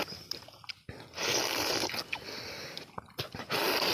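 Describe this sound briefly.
Tender palmyra fruits (ice apples) being eaten straight from the cut husk.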